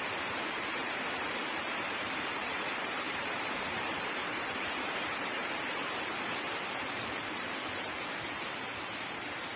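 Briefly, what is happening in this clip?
Heavy rain pouring down and splashing on wet ground and puddles.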